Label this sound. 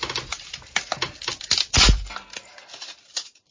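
handling noise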